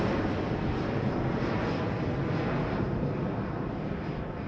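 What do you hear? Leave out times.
Boeing 737-400 airliner's two CFM56-3 turbofan engines at climb power as it passes overhead after take-off.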